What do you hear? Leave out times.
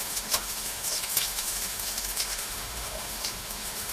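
Cheese potato cutlets deep-frying in hot oil: a steady sizzle with scattered pops and crackles.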